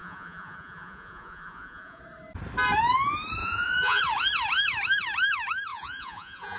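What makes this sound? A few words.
siren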